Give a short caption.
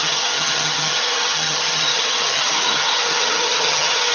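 Electric router running at full speed with a steady high-pitched whine while its bit cuts grooves into plywood.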